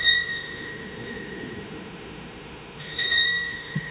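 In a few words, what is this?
altar bell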